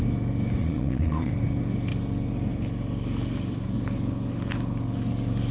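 Steady low motor hum with a few faint scattered clicks.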